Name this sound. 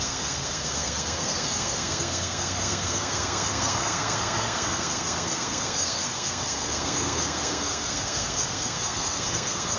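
insects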